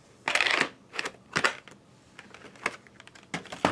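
VHS tapes and their plastic cases being handled: a short scraping rustle about half a second in, then a string of sharp plastic clacks and taps.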